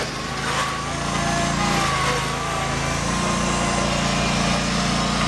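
John Deere garden tractor's small engine running steadily while it drives a front-end loader into snow, with a faint wavering whine above the engine note.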